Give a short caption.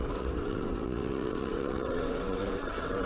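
Dirt bike riding: a motorcycle's drive note rising and falling in pitch with the throttle, over heavy wind rumble on the microphone.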